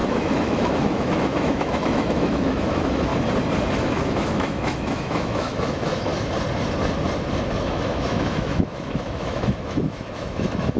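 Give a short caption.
Freight train cars (boxcars and tank cars) rolling past at trackside: a steady rumble with repeated wheel clicks.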